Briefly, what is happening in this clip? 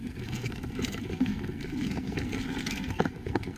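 Mountain bike being ridden over a dirt trail: steady low tyre and wind rumble with frequent small clicks and rattles from the bike.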